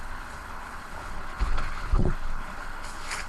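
Handling of a wooden card box: quiet scraping and shuffling with one dull knock of wood a little past halfway.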